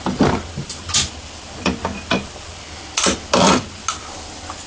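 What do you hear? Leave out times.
Scattered metal clicks and light knocks as the crankshaft of a Minsk MMVZ 3.232 two-stroke engine is worked loose and pulled out of the crankcase half by hand. It slides out of its bearing without being pressed out, a sign of a loose, worn fit on the shaft.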